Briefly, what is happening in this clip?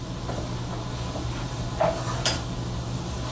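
Chard leaves being stirred in a hot pan: three sharp knocks of a utensil against the pan.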